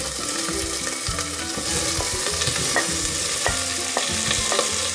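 Chopped spring onion and green pepper hitting hot olive oil in a steel pot and sizzling steadily, as a wooden spoon scrapes them off a plate, with a few light knocks of the spoon between about two and four seconds in.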